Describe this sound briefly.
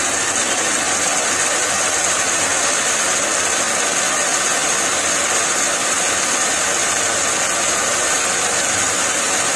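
Metal lathe running with a turning tool cutting a steel workpiece, throwing off chips. A steady, loud machining noise with a strong high hiss.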